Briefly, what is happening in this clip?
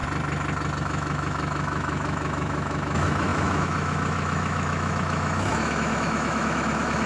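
Tractor engine sound idling and running steadily.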